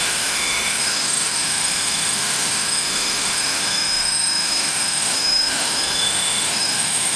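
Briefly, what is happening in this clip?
Turbine whine of an HAL Chetak (licence-built Alouette III) helicopter's Artouste turboshaft engine, running on the ground with the main rotor turning. Steady and loud, with high-pitched whine tones held over a rushing noise.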